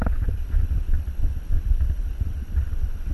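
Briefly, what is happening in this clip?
Low, irregular rumbling thumps from wind and body movement on a body-worn camera's microphone as the angler moves along the grassy bank to his rod.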